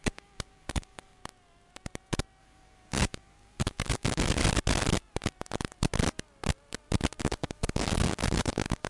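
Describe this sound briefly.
Radio static from an analog FPV video link.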